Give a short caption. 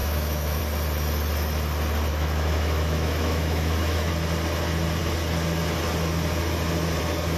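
Large sawmill band saw running with a loud, steady low hum and a regular pulsing under it, as its blade rips lengthwise through a big log on the carriage.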